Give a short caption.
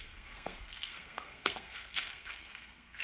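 Footsteps on a concrete floor: a handful of irregular scuffing steps.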